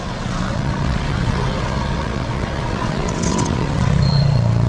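Motor vehicle engine running close by in street traffic, a low rumble that grows louder about four seconds in.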